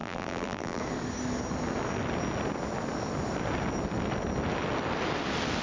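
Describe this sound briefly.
Armattan Rev2 Tilt quadcopter's Tiger MT2216 motors and 9x5 propellers heard through the onboard camera: a steady motor hum under heavy wind noise.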